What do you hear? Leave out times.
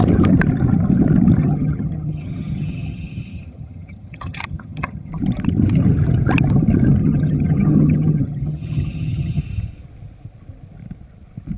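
Underwater breathing of a scuba diver.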